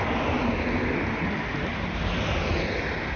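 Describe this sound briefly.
Labored, heavy breathing in long slow swells from a rider pushing a mountain bike up a steep dirt trail, over a low wind rumble on the camera microphone.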